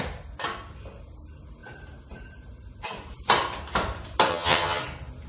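Galvanized steel tube knocking against a manual tube roller (calandra) as the bent ring is worked and handled: a few sharp metallic knocks, then a quick cluster of them, the loudest about three and a half seconds in.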